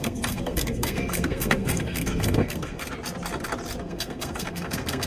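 Rapid, continuous clicking of a ratchet wrench turning out an 8 mm bolt, about ten clicks a second, over a steady low hum.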